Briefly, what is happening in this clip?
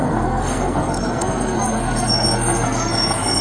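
Heavy fire trucks' diesel engines running as the trucks drive past at close range.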